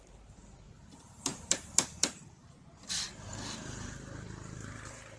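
Four quick, sharp knocks in a row about one and a half seconds in, during hand work on a PVC door frame, followed by a short rasp; faint road traffic underneath.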